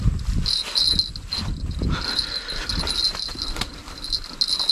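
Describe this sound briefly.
Insects chirping in a steady, pulsing high buzz, with irregular low rumbling bumps underneath.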